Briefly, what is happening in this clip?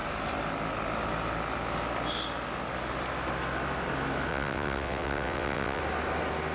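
Car driving on a road, heard from inside the cabin: a steady engine hum under tyre and road noise.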